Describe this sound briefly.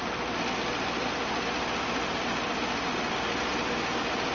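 Mahindra Arjun Novo tractor-mounted combine harvester running steadily, its engine and machinery making a continuous dense noise while the unloading auger pours grain.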